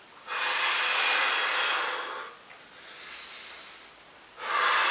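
A man breathing hard through slow ab crunches: a long, forceful breath out of about two seconds starting about half a second in, a much quieter breath in, then a second forceful breath out near the end.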